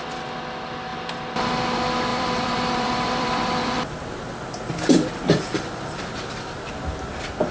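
Sweet potato leaves simmering in a pan of water: a steady hiss over a low hum, which cuts off sharply about three and a half seconds in. Then a few sharp clicks and knocks, the loudest about five seconds in, and two more near the end as a plastic spoon works a mound of cooked rice.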